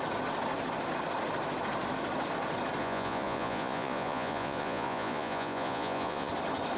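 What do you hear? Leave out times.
Boat engine running steadily at a constant speed, a loud continuous drone.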